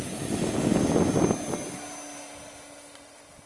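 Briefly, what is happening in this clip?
Electric motor and propeller of a Parkzone F4U-1A Corsair RC plane.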